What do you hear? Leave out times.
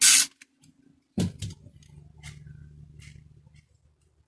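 Irregular clicks, taps and knocks of hands handling a plastic BMX pedal, its small metal parts and hand tools on a workbench, with a few louder knocks. A steady low hum sits underneath most of it.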